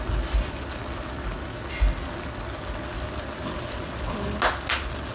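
Ground beef cooking in a frying pan with a faint steady sizzle, a few low handling bumps, and two sharp clicks about a third of a second apart about four and a half seconds in, as the plastic garlic powder shaker is handled.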